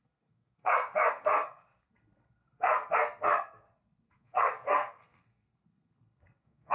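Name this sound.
dog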